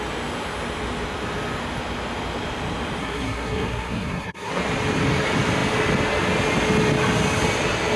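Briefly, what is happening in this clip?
SNCB class 18 electric locomotive pulling a train of double-deck coaches, accelerating past over the rumble of wheels on rail. Its traction whine climbs steadily in pitch as it gathers speed.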